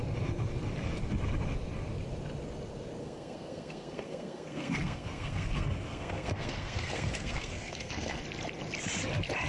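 Wind rumbling on the microphone, with knocks and rustling as a trout is threaded onto a rope stringer. Near the end, the trout splashes at the water's surface on the stringer.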